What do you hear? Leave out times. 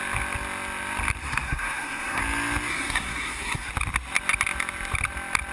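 ATV engine running while riding a rough dirt trail, its pitch rising and falling with the throttle a few times. Under it is a constant low rumble with frequent short jolts.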